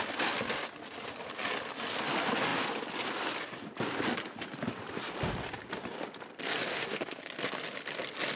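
Bags of potato chips crinkling and rustling loudly as they are grabbed and shuffled by hand, rubbing and scraping against cardboard boxes, in a dense irregular stream of crackles.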